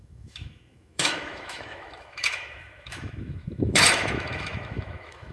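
Metal clanks and rattles from the steel latch and wire kennel door being worked: a sharp clack about a second in, a few lighter knocks, then the loudest clang about four seconds in, ringing on briefly.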